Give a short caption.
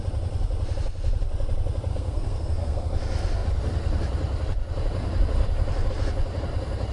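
Suzuki SVF650 Gladius's 645 cc V-twin engine running at low revs during slow-speed cone riding, heard through a microphone inside the rider's helmet, its level rising and falling gently. A few short knocks are heard along the way.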